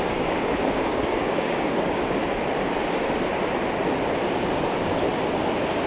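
Fast-flowing river current rushing steadily, an even wash of running water with no breaks.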